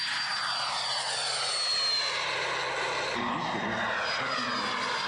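Radio-controlled model jet's engine running at high power as the jet takes off and climbs past: a high, steady whistle that sinks slightly in pitch, over a rushing noise that sweeps as the aircraft passes. The sound shifts abruptly about three seconds in.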